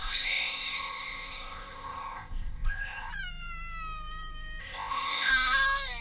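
A kitten and a young child trading meows: a long, wavering, hoarse meow from the child, a shorter, cleaner cat meow about two and a half seconds in, then another drawn-out child's meow about four and a half seconds in.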